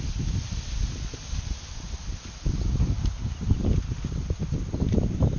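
Wind buffeting the microphone outdoors: a gusty low rumble that grows stronger about halfway through.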